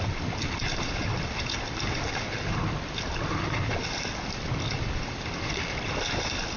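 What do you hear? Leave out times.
Water lapping and splashing against a kayak hull, with wind on the microphone.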